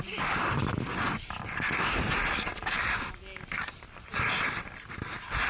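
Dog panting and snuffling hard with its head down a rabbit burrow, the breaths coming in irregular noisy bursts about once a second.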